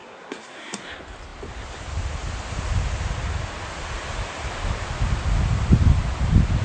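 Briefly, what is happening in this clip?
Wind buffeting the microphone.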